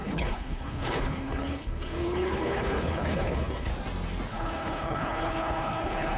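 Motorcycle engines revving and sweeping past in a chase. A bit past halfway a tanker truck's air horn sounds a steady multi-tone blast for about two seconds.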